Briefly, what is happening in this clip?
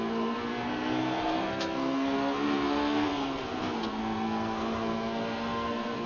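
Honda S2000's four-cylinder VTEC engine, heard from inside the cabin, running at high revs under hard driving on track.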